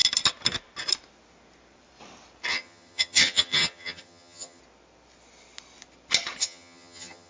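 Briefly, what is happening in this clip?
Headset press drawing an eccentric headset cup into a bike frame's head tube, making irregular sharp metallic clicks and clinks in short clusters, with quiet gaps between them.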